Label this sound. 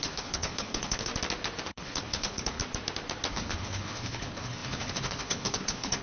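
bat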